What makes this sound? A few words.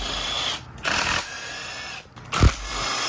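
power tool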